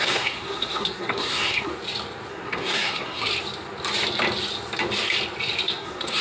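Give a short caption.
A metal spatula scrapes and tosses crisp fried shoestring potatoes around a black wok, giving a string of uneven rustling, scraping strokes as the dry potato sticks are mixed into a sugary chili coating.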